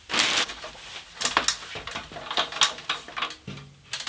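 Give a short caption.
Irregular knocks, clicks and rustling of gear being handled, with clanks and thumps from a metal stepladder being climbed and stood on.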